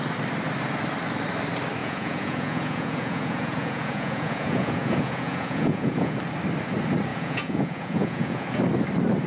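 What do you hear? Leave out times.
GX2113 drum wood chipper running and chipping branches fed in on its conveyor: a steady machine hum under a dense noise of wood being cut into chips.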